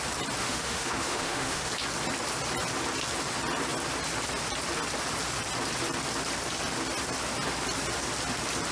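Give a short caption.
Heavy rain falling into standing water on the ground: a dense, steady hiss of drops splashing.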